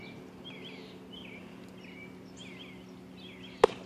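A pitched baseball smacks into a leather catcher's mitt with one sharp pop near the end. Birds chirp over and over throughout.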